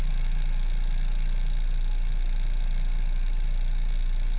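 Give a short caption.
A race hatchback's engine idling steadily while the car sits stationary, heard from inside the cabin.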